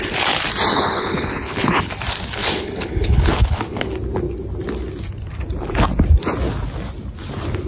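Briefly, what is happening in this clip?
Footsteps walking over grass and scattered dry leaves.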